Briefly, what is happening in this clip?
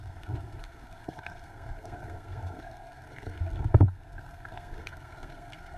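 Muffled water sloshing and gurgling around an underwater camera.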